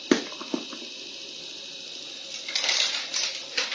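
Hollow plastic action figure set down on a tabletop with a sharp knock, then a lighter click just after. About two and a half seconds in comes a spell of rustling and clattering as the plastic figures are handled.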